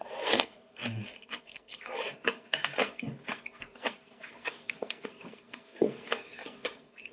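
A person chewing a mouthful of nabeyaki udon: soft, irregular wet mouth sounds and small clicks.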